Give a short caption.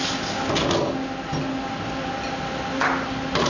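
Steady hum of a data center's servers and air-conditioning units.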